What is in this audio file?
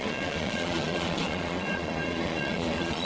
Railroad Crossing and Freight Train Passes
Cars and a motorcycle cross track just before the crossbuck begins to clang and a freight train rumbles past for about 5 minutes.
rail, car, traffic, train, crossbuck, freight, motorcycle, clang, railroad, tracks, field-recording